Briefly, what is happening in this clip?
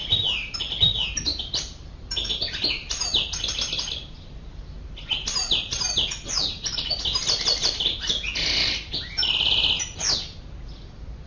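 European goldfinch singing.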